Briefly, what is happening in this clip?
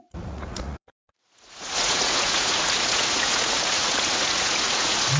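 Apple Vision Pro immersive-environment ambience.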